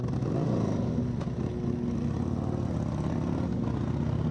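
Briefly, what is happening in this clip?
Motorcycle engine idling.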